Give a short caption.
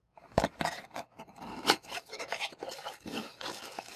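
Small cardboard box opened by hand and a dropper bottle pulled out.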